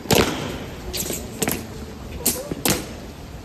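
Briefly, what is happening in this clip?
Honor guard ceremonial drill.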